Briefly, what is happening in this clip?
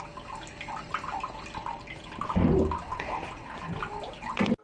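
Thin stream of water running from a tap into a ceramic washbasin, with small splashes and drips.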